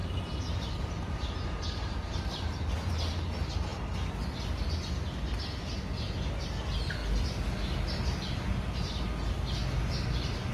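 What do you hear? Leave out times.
Outdoor ambience: a steady low rumble with small birds chirping in the background throughout, and a few brief, higher chirps.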